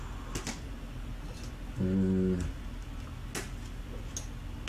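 A few faint, sharp clicks and taps of clear plastic trading-card cases being handled and set into display stands, spaced out over several seconds. A brief hummed tone comes about two seconds in.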